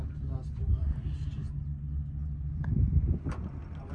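Steady low mechanical hum of a moving cable car, with a few faint voices and a couple of short clicks near the end.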